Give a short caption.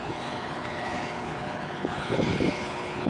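A steady engine drone with several held tones.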